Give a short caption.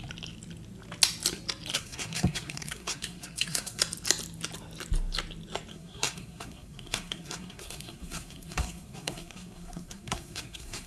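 Close-miked eating of rice, curry and naan by hand: chewing and mouth sounds with frequent clinks of a spoon and fingers against bowls and plates, and a few louder knocks. A steady low hum runs underneath.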